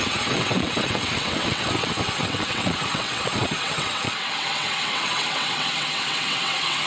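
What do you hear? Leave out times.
Sawmill band saw running steadily while a red meranti log is fed through it, the blade sawing along the log.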